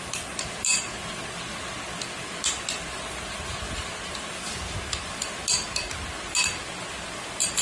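A metal spoon stirring yogurt in a glass bowl, clinking against the glass: several sharp clinks scattered through, the loudest about half a second in, with soft stirring between them.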